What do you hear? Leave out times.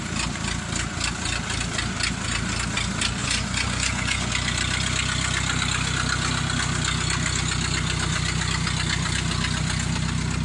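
Engine of a small tracked rice-hauling carrier (xe tăng bò), loaded with sacks of rice, running with a fast, even chugging beat.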